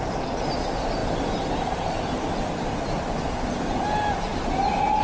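Outdoor morning ambience: a steady low rumble with a few short bird calls, and a longer steady call or tone starting about four and a half seconds in.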